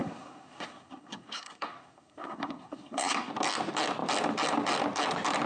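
Ratcheting driver clicking as screws are tightened. There are a few scattered clicks and taps at first, then from about halfway a fast, even run of clicks, roughly five a second.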